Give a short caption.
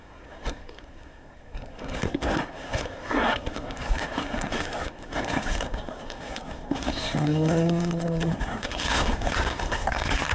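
Cardboard parcel being opened by hand.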